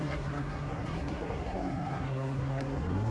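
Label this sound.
boat engine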